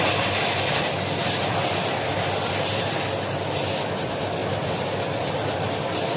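Sandpaper on a hand sanding block rubbed back and forth over body filler on a car fender, in steady repeated strokes.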